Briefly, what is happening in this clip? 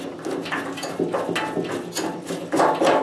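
Lock nut being threaded by hand onto a drain elbow fitting inside an aluminum live well.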